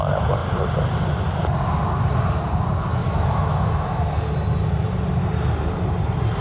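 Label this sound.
jet engine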